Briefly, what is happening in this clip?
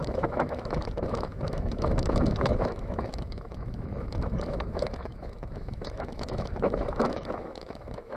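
Mountain bike descending a rough dirt and gravel singletrack: tyres crunching over the loose surface and the bike rattling over bumps with many short knocks.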